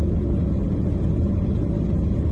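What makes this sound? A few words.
airplane cabin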